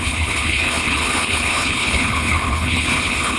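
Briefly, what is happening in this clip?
Dominator gyroplane in flight, heard from an onboard camera: its engine runs steadily under heavy wind rush on the microphone.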